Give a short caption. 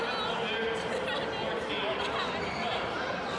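Badminton play on a wooden gym court: several sharp racket hits on the shuttlecock and sneakers squeaking, over background chatter in a large hall.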